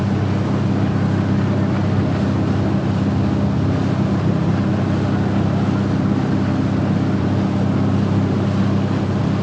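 Wakesurf boat's inboard engine running steadily under way, a constant low drone, mixed with the rush of water from the wake and wind on the microphone.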